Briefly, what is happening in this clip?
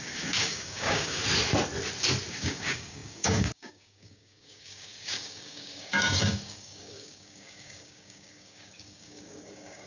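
A metal spoon stirring and scraping cooked Kabuli pulao (rice, lamb and carrots) in an aluminium pot.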